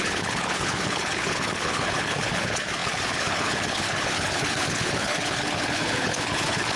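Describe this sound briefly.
Small vintage stationary engines running steadily, each with a fast, even putter of firing strokes, heard in several short clips that cut abruptly one to the next.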